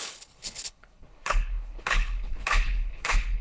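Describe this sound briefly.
A hand pruning saw cuts through woody bush stems in quick, uneven strokes.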